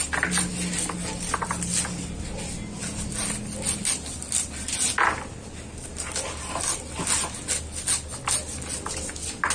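A kitchen knife cutting the kernels off a cob of fresh corn, in irregular short scrapes and crunches, with a sharper knock about five seconds in.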